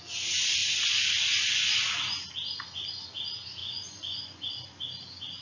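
A hiss lasting about two seconds, then a steady run of short, high chirps, about three a second, typical of a bird calling repeatedly in the background. The sound cuts off abruptly near the end.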